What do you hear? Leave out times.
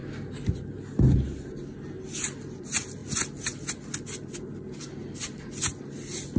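Metal fork clinking and tapping against a ceramic plate as it picks through a cucumber and red pepper salad.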